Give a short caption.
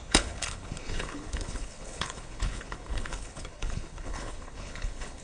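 Rice being mixed by hand on a steel plate: soft squishing and scraping.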